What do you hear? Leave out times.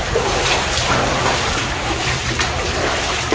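Wellington boots splashing through shallow water on the floor of a narrow rock-walled mine tunnel, step after step.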